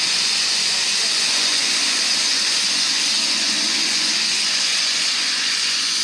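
A full pack of motocross bikes running at high revs together as the field launches off the start line, a dense, steady wall of engine noise with no let-up.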